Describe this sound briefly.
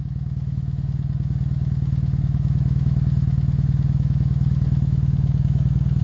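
A 1972 Fiat 500 L's air-cooled two-cylinder engine idling steadily through an Alquati aftermarket exhaust, heard close at the tailpipe.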